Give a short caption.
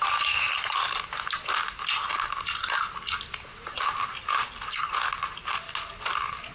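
Close-miked chewing of a mouthful of dry sesame seeds: dense, irregular crunching and crackling that goes on without a break.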